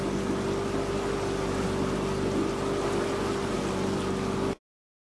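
Boat engine running at a steady speed while under way, a constant hum over the rush of water along the hull. It cuts off abruptly near the end.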